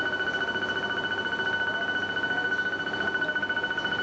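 Station departure warning buzzer sounding a steady, high-pitched buzz with a fast flutter, believed to signal an impending train departure.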